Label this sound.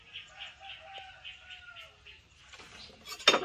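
hand tool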